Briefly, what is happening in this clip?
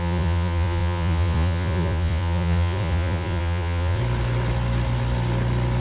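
Boat engine running at a steady speed, a constant low drone that holds one pitch throughout.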